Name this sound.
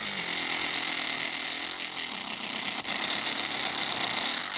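rotary tool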